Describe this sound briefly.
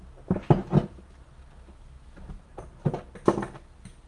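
Short metal clinks and knocks of adjustable wrenches on steel hydraulic hose fittings and against a wooden workbench as the fittings are tightened. The knocks come in small groups.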